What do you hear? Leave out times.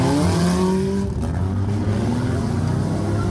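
Several bump-and-run race cars' engines running and revving together on a dirt track, the overlapping pitches rising and falling throughout.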